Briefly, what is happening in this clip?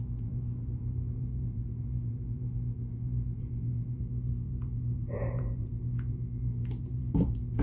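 Steady low hum of room tone.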